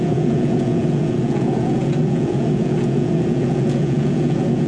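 Cat 308 mini excavator's diesel engine running steadily while the machine tracks backward, heard from inside the cab.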